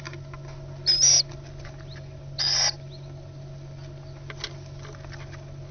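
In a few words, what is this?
owl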